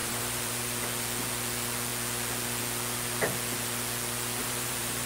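Steady electrical mains hum with a hiss underneath, the room tone of the recording; a faint brief click about three seconds in.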